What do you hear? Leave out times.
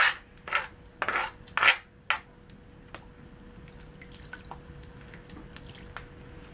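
A metal spoon scraping and knocking ground spice paste out of a small blackened pan into a wok.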